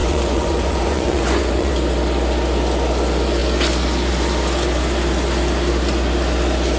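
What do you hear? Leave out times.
Steady, unchanging drone of a fishing trawler's engine and machinery, a low hum with a constant pitched note above it. A few faint ticks are heard now and then.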